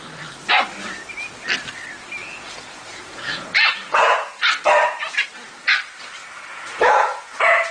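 Samoyed puppies yapping and barking as they play-fight: two single sharp barks, then a quick run of about six in the middle and two more near the end.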